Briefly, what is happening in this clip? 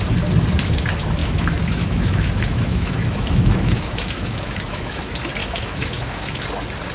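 Steady rain falling on a garden pond and its rocks.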